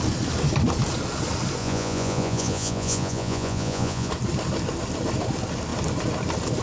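Wind buffeting the microphone over a steady low rumble, with the rustle of a nylon gill net being hauled into a boat by hand and two short knocks early on, the second the loudest.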